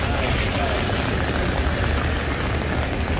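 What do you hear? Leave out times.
Rain falling on a wet city street, with a steady low rumble of traffic and indistinct voices of passers-by. A single sharp knock sounds late on.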